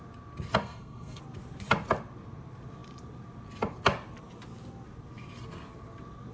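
Chef's knife slicing through a tomato and knocking down onto a cutting board: about seven sharp knocks, some in quick pairs, a second or two apart. A faint steady hum runs beneath.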